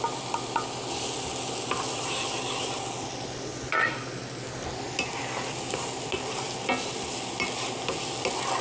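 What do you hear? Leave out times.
Diced onions sizzling in hot sesame oil in a frying pan while a wooden spoon stirs them, tapping and scraping the pan in frequent sharp clicks over a steady hiss.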